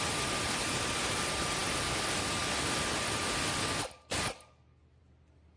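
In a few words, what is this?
air ratchet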